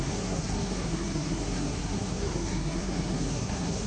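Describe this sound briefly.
Scania N230UD double-decker bus's five-cylinder diesel engine running steadily, heard from inside on the upper deck as a low drone. The engine note shifts a few times, with road noise and faint interior rattles throughout.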